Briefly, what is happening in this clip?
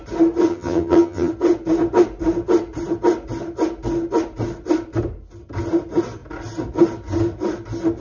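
Hand saw cutting into the top end of a wooden axe handle in quick, even back-and-forth strokes.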